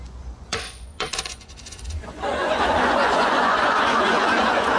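A coin flicked into the air with a sharp ping and a high ringing tone, then landing with a clatter of small clicks. From about two and a half seconds in, a studio audience laughing.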